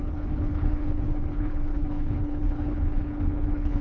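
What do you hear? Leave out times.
Scania K420EB coach's straight-six diesel and tyre rumble heard from inside the passenger cabin while cruising at a steady speed. There is a steady drone with a constant hum over a low road rumble.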